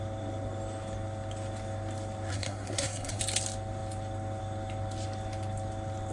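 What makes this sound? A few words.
food crunch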